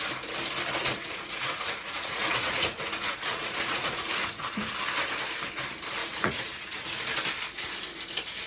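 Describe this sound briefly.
Brown baking paper crinkling and rustling as it is folded and wrapped by hand, with many small crackles throughout.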